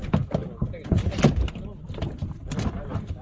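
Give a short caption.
A freshly landed mahi-mahi thrashing on a boat deck, its body and tail slapping and thumping the deck in quick, irregular knocks.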